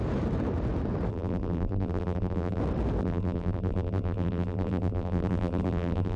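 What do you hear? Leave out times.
Strong wind buffeting the microphone of a camera on a moving motorcycle: a loud, steady low rumble of wind noise.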